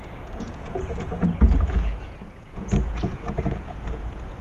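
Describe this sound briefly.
Gray squirrel foraging on a seed-strewn wooden deck rail right by the camera: irregular light taps, scratches and clicks of claws and seeds on wood, with a few dull bumps against the camera.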